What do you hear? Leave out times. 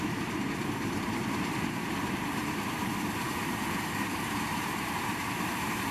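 Claas Lexion 550 combine harvester running close by.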